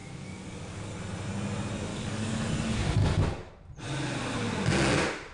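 Cordless drill driving a 2-inch drywall screw through the sheet-metal back of a baseboard heater into a wall stud. The drill runs steadily and gets louder for about three seconds, then gives a couple of sharp knocks. After a short pause it runs again in two short loud bursts.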